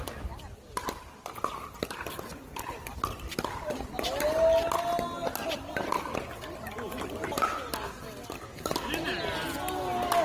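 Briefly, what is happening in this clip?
Pickleball paddles striking the hard plastic ball, with ball bounces on the court: sharp pops at irregular intervals from several courts at once, over the voices of players and onlookers.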